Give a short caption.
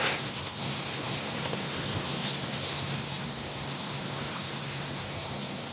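A roosting colony of bats squeaking and chittering all at once, a continuous high-pitched mass of calls.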